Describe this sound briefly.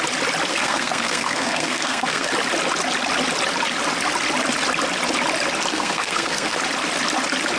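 Steady rushing of running water, like a stream, unchanging throughout.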